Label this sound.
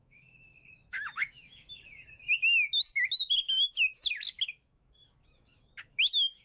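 magpie-robin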